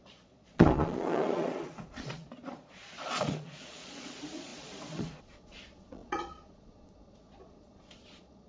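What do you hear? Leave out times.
Scattered knocks, clatters and rubbing of kitchenware and slim induction cooktops being handled and set down on hard surfaces.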